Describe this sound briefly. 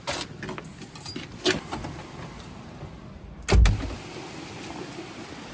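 Rustling and a few light knocks as things are handled in a storage shed.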